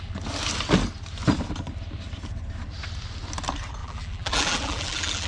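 A vehicle engine idles with a low, steady rumble, while scrap is handled: two sharp knocks a little after half a second in, then a clattering rustle of junk being sorted near the end.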